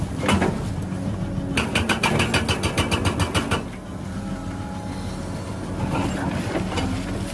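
Hydraulic rock breaker on a Caterpillar excavator hammering rock in a rapid run of blows for about two seconds, from about one and a half seconds in. The excavator's diesel engine runs steadily underneath.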